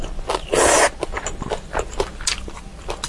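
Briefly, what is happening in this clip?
Close-miked eating: chewing and crunching of spicy sundae gukbap and kimchi.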